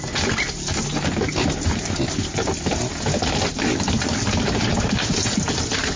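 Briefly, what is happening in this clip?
Piglets grunting and snuffling in a bamboo-floored pen, with water from a garden hose splashing onto the slats.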